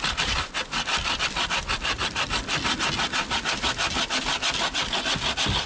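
Wooden-framed bucksaw with a 21-inch Bahco dry-wood blade sawing through a branch in fast, even strokes, about five a second.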